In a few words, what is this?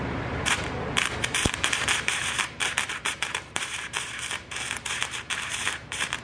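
welding arc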